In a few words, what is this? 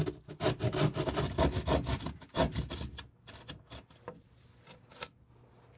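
drywall saw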